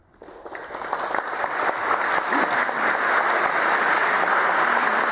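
Audience applauding, starting about half a second in and building quickly to steady, dense clapping.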